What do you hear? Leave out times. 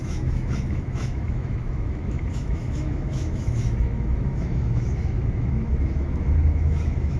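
A cat chewing raw meat, faint irregular wet clicks of its teeth, over a steady low rumble.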